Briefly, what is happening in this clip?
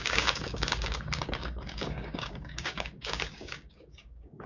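Plastic wrapper of a baseball card pack crinkling and tearing as it is pulled open by hand.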